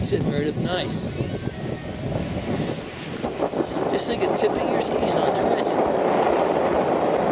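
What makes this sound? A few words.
wind noise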